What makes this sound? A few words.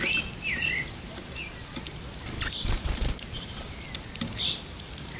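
songbird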